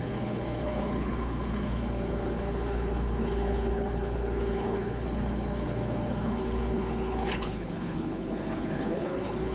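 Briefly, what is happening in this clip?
Kubota M6060 tractor's four-cylinder diesel engine running steadily while the tractor works a rear grading blade.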